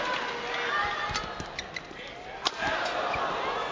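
Badminton shoes squeaking and footfalls on the court mat, with a few sharp knocks and a low crowd murmur behind.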